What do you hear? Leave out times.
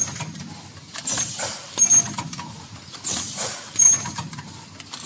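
Spouted-pouch filling and capping machine running, with a low mechanical rumble and a rhythmic clatter.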